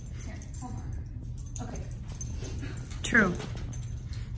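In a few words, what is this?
voice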